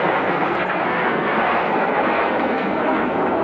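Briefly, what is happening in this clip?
Jet noise from a formation of Aermacchi MB-339 PAN trainers, each with a single Rolls-Royce Viper turbojet, flying overhead: a steady rushing noise that holds level throughout.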